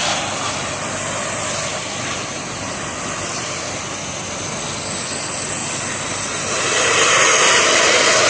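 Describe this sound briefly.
Pressure washer wand spraying a wide fan of water onto painted wood house siding.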